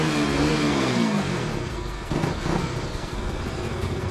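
KTM RC motorcycle engine revved in a few short throttle blips, pitch rising and falling, then settling to run steadily.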